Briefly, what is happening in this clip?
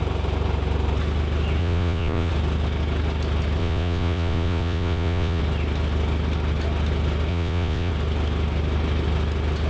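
Tow vehicle's engine idling steadily behind the caravan, with three short sharp knocks at the hitch as the caravan is coupled on.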